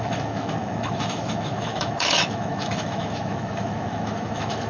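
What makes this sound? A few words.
hum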